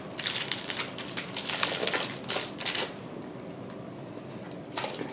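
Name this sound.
wrapping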